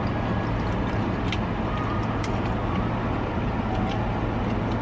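Steady hum of a car engine idling, heard inside the cabin, with a few faint clicks of chewing.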